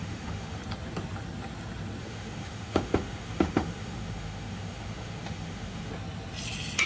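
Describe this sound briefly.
A pot of taro and dried-fish curry simmering and steaming on a gas hob.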